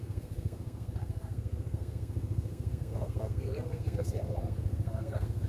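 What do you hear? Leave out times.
A steady, low engine-like hum that does not change, with faint voices now and then.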